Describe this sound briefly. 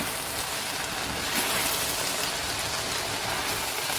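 Diced meat-and-vegetable pie filling frying in a pan with a steady sizzle. A few soft knocks come from the utensil as the filling is stirred.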